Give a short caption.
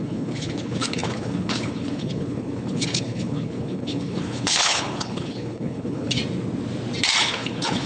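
A polymer pistol, its magazines and a hard plastic gun case being handled: scattered clicks and clinks of hard plastic knocking together.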